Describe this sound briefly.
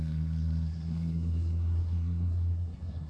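A nearby engine or motor running with a steady low hum.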